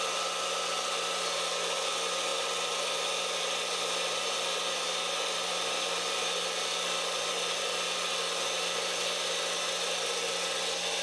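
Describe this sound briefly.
MX-180D 7x12 mini metal lathe running at steady speed with a constant whine while a knurling tool rolls a knurl onto a small steel handle.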